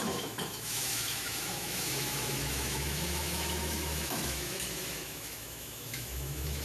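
Food frying in a lidded pan on a gas burner, a steady sizzle. A low hum comes in twice, and there are a couple of sharp knocks, one just after the start and one midway.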